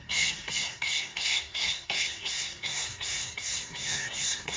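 A man breathing in through pursed, crow-beak lips in rapid short sips of air, a faint hiss about three times a second: crow-beak pranayama breathing.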